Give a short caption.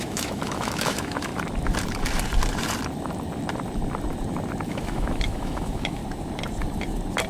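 Clam-and-tomato broth boiling in an enamel tray over a camp stove: a steady bubbling hiss with a few sharp pops and clicks.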